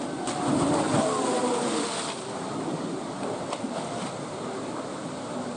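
A polar bear plunging into its pool: a splash of water that lasts about two seconds and is loudest near the start, with onlookers' voices exclaiming over it.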